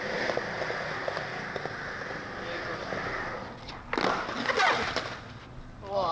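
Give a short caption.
Skateboard wheels roll on concrete.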